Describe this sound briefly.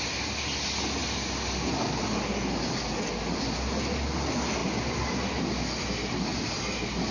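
A freight train of tank wagons behind an electric locomotive rolling through the station: steady wheel-on-rail rolling noise with clickety-clack over the rail joints.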